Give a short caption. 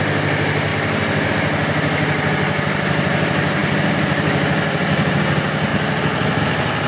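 Large Caterpillar V-block diesel engine of a standby generator set running steadily at constant speed, its alternator up to voltage at about 410 volts per phase. The engine note is a loud, even drone that holds the same pitch throughout.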